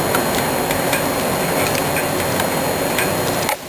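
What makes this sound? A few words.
ticking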